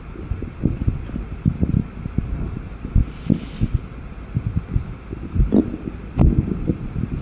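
Irregular soft low thumps and knocks, with one sharp click about two-thirds of the way through.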